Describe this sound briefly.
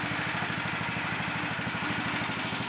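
Portable mini rice mill running steadily with a fast, even pulse and a rushing hiss as grain passes through it.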